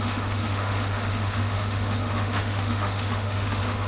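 Chicken wings deep-frying in hot oil in a wok: a steady sizzle and bubbling, with a constant low hum underneath. The gas is turned up to full heat for the final crisping stage, which drives the oil out of the wings.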